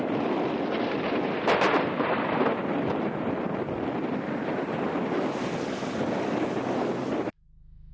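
Strong storm wind buffeting the microphone in a steady rush, with a burst of sharper buffeting about one and a half seconds in. It cuts off abruptly near the end, leaving a faint low hum.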